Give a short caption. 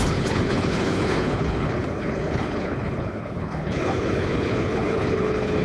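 Motorcycle engine running steadily while riding, with wind and road noise on the microphone.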